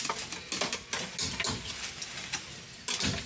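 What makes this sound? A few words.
clicks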